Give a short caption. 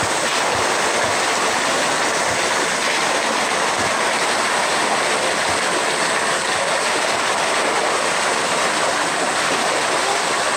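Steady sound of water pouring into a pool, an even rush that does not change.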